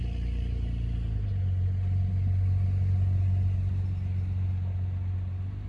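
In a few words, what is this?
vehicle engine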